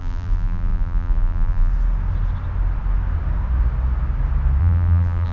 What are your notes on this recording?
6. julij 2013, oblačno jutro sobote, odtenki hladne modrine, kriči lastovic kričijo ... prihajajočo melanholijo, molk se je prepognil v molčanje, 8. julija 2013, na obali kamnitih zrn, valovi jih s penastimi vršički nežno prestavljajo, zrnca peska, trenutki, živeti, dno skodelice, prosojno, tik ob ustih, 5. julij 2013, klepet v daljavi, sonce pod vrhnjim lokom okna, muhice in svetleči prahci, šumenje drevesnih vej, kričijo vse naokrog, v krogih, ti stojiš pod drevesom, veter mu šelesti liste, tihota časa je neopazna, reading fragments of poems